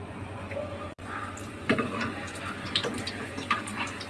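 Gram-flour phulki frying in hot oil in a karahi, a steady sizzle with scattered pops and crackles. A sharp click about two seconds in is the loudest sound.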